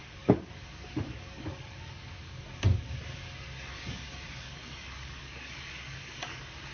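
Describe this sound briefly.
Food sizzling in a frying pan on a gas burner as it is stirred, with several sharp knocks of a utensil against the pan.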